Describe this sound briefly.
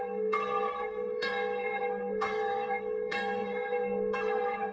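A single bronze church bell cast in 1658 and tuned to G#3, swinging in its wooden belfry frame.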